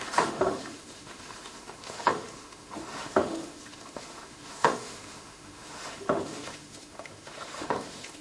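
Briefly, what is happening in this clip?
Fettuccine being tossed through a thick cream sauce in a nonstick pan with spatulas.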